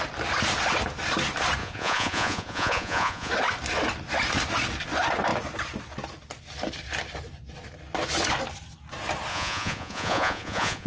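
Stiff diamond-painting canvas in its plastic film being rolled up by hand against a wooden tabletop: a rapid, irregular series of rustles and rubs, easing off briefly about seven seconds in.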